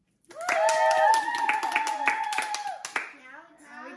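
Several voices cheering together in long, drawn-out calls while hands clap, starting suddenly about half a second in and dying away after about three seconds.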